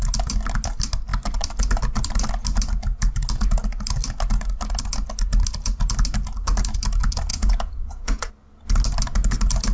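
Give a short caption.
Fast, continuous typing on a JellyComb KUS-015BS-3 slim low-profile wireless keyboard.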